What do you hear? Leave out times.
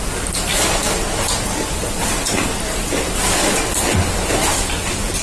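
Eating by hand: fingers mixing rice and curry on steel plates and mouths chewing, a scatter of small wet clicks and smacks over a steady low hum.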